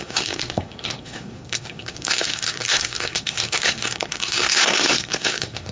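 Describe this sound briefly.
Panini Prizm basketball card pack wrappers being torn open and crinkled by hand: a run of irregular rustling and crackling bursts with short pauses between them.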